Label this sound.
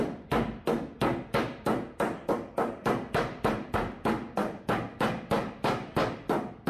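hammer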